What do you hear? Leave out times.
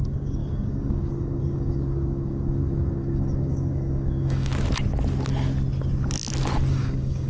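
A steady low hum runs throughout.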